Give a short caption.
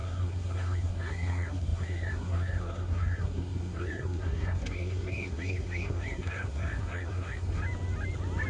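A large flock of waterbirds on the lake ice calling over one another in short, arched cries.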